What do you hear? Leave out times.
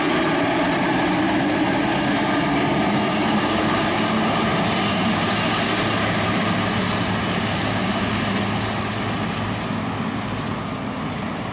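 Boeing 777 twin jet engines running loud and steady as the airliner rolls along the ground.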